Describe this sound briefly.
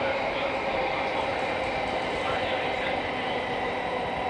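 Running noise heard from inside a carriage of an Alstom Metropolis C830 metro train, with a motor whine that slowly falls in pitch.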